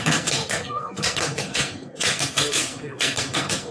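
Rapid run of sharp hand claps, about four or five a second, with short breaks about two and three seconds in.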